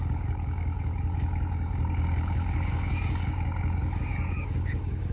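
2017 Corvette Stingray's 6.2-litre LT1 V8 running steadily at idle through Hooker long-tube headers with the catalytic converters deleted, giving a loud, low exhaust note.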